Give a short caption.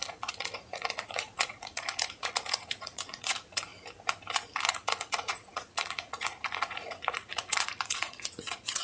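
Fountain pen nib scratching on paper while words and loops are written out, faint and in quick runs of short strokes, with a couple of brief pauses.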